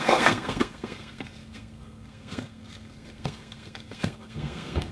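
Cardboard packaging being handled as a boxed Funko Pop figure is lifted out of a cardboard shipping box: a burst of rustling and scraping in the first second, then scattered light taps and scrapes.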